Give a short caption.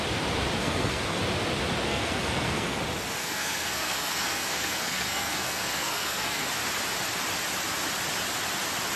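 Water rushing steadily down a wide waterfall that cascades over many thin layers of rock.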